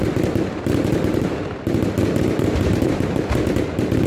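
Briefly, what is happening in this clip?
Fireworks display going off in a dense, almost unbroken barrage of rapid bangs and crackle.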